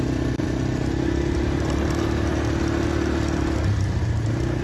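Small quad ATV engine running steadily at part throttle, easing off briefly about four seconds in and then picking up again.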